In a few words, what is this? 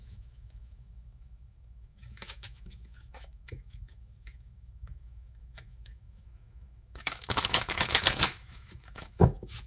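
playing cards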